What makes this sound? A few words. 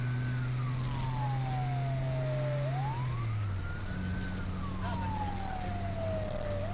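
fire truck siren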